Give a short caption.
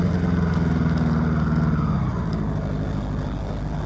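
Honda CB400 motorcycle engine running at low speed in stop-and-go traffic, its pitch rising and falling again and again as the throttle is opened and closed.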